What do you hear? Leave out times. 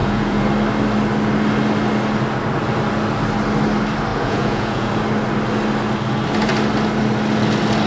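Bucket truck's engine running steadily to power the raised boom, a constant mechanical hum.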